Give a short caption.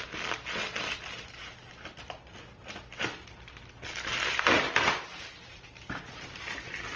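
Scissors snipping through a padded Amazon mailer with sharp clicks.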